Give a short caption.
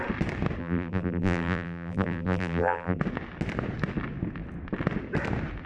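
New Year fireworks going off many at once: a dense, unbroken stream of crackles and bangs.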